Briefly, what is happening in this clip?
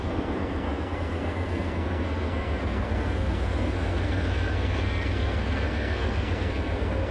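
A train rolling past on the rails, with the steady low rumble and wheel noise of its railcars running throughout.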